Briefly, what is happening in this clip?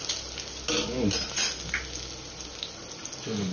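Oil sizzling in a kadai with a tempering of peanuts, cashews, chillies and curry leaves, turmeric just stirred in, while a slotted spatula stirs and scrapes the pan with scattered light clicks.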